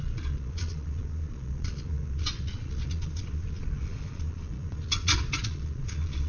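Light metallic clicks and clinks from a steel oil pan baffle plate being fitted up against the bottom of a 4G63 engine, with a quick cluster of clicks about four and a half seconds in. A steady low hum runs underneath.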